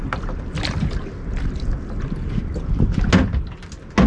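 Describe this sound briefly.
Wind and water noise around a small open fishing boat.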